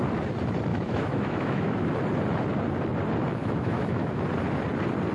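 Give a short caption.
Steady wind buffeting the microphone of a motorcycle moving at road speed, a loud unbroken rush with the bike's running noise blended underneath.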